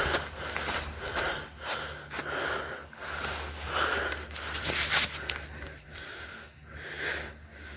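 Quick, sniffing breaths close to the microphone, one to two a second, the strongest about halfway through, over a steady low hum.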